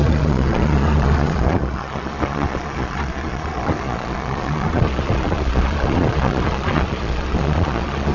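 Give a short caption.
Cessna O-1G Bird Dog's Continental O-470 flat-six engine and propeller running at low power, heard from inside the cockpit as the aircraft moves on the grass.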